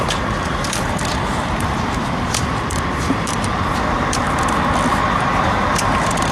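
Sharp, irregular taps of metal forearm crutch tips and a single high heel striking stone paving during a crutch gait, over a steady background hum.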